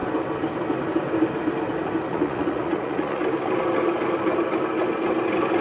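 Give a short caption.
Sound-fitted OO gauge model Class 37 playing the standard Bachmann Class 37 diesel sound file through an EM2 speaker: a steady diesel engine drone that slowly grows louder.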